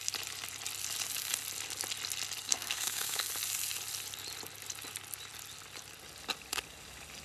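Floured donko fish deep-frying in a small pot of hot oil: a steady, dense crackling sizzle, strongest about halfway through, with two sharp clicks about two-thirds of the way in.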